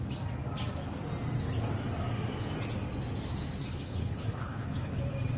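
Sparrows giving short, scattered chirps over a steady low background rumble.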